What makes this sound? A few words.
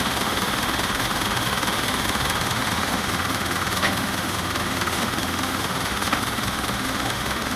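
truck engine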